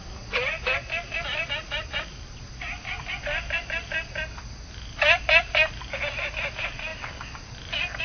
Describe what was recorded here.
Frogs chirping, Insects called, Small ecological pool, Dogs barking